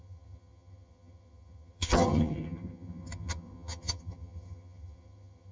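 A single shot from a Stevens 200 bolt-action rifle in .223 firing a handloaded test round, about two seconds in, its report dying away over about a second. About a second later come four sharp metallic clicks of the bolt being worked.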